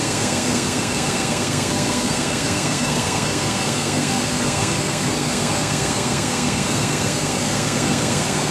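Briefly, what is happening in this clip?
BK37-8ZG screw air compressor running steadily: a loud even mechanical rush with a low hum and a thin, high, constant whine over it.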